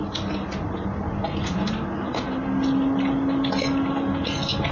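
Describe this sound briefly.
Two people eating noodles and fried rice: noodles slurped and chewed, with sharp, scattered clicks of metal forks against steel plates, a few louder than the rest.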